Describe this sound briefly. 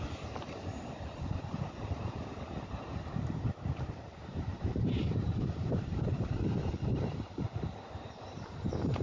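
London Northwestern Railway Class 350 Desiro electric multiple unit running in past the platform and slowing, its traction motors whining in several high tones over a low hum.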